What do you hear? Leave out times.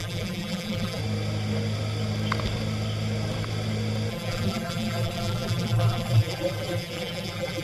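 Motorcycle engine running steadily at cruising speed, with wind noise, as heard from a camera on the bike's handlebars.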